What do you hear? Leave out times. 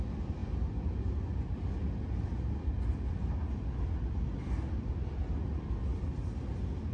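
Freight cars of a long CSX train rolling past, with a steady low rumble of wheels on rail.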